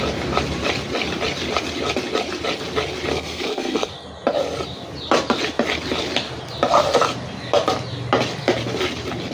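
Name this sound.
wok stirring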